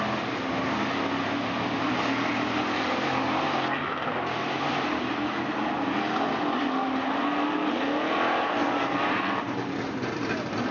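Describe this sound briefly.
Several stripped-down race cars running at once on a dirt track, their engines revving up and easing off in rising and falling pitches as they circle and pass.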